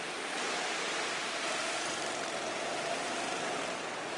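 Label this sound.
go-kart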